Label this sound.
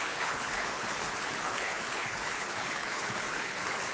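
applause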